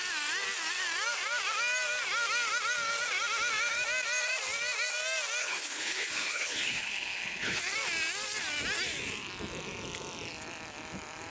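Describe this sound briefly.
Small petrol engine of lawn-care equipment running, its pitch wavering up and down continuously.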